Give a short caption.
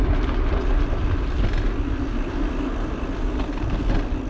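Bicycle ride recorded on a GoPro: steady wind and road rumble on the microphone, with short rattles from the bike over the pavement. Passing traffic.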